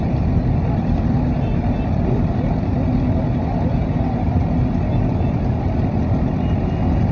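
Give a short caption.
Many motorcycle engines running and revving together in a dense, loud rumble.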